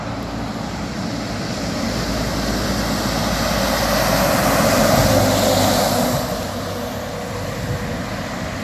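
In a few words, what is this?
garbage truck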